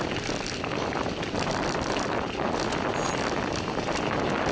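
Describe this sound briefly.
Gravel bike riding over a loose gravel track: tyres crunching on the stones, with wind on the microphone, growing steadily louder.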